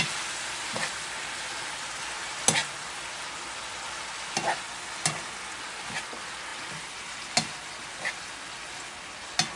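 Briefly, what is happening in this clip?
Dried anchovies, chili and bell pepper sizzling in a frying pan while a plastic spoon stirs them.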